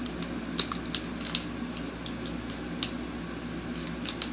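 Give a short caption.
Scattered light crinkles and clicks from a small plastic packet being handled and opened, over a faint steady hum.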